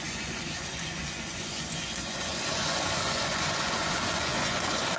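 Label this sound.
frying pan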